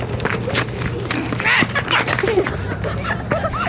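Scattered short children's voices and scuffling over a low steady hum, as kids shove a man away from a small toy car.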